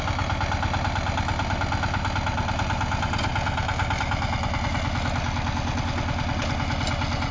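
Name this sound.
tractor engine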